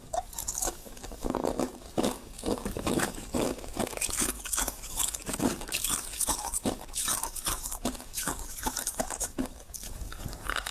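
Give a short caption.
Hard clear ice being bitten and chewed, a dense run of sharp cracks and crunches.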